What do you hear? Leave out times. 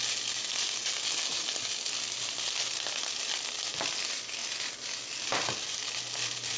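Frozen fried rice sizzling in a nonstick frying pan while a spatula stirs and scrapes it, with scattered clicks of the spatula against the pan.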